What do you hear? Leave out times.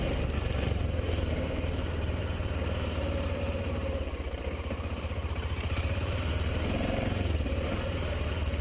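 BMW F650GS motorcycle engine running under way on a rough dirt track, heard from a helmet camera.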